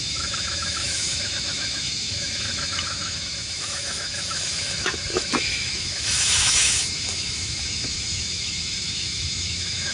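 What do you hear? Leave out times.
Steady chorus of crickets trilling.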